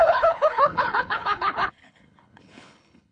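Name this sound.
laughter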